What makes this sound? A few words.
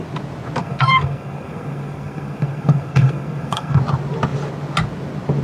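toy motor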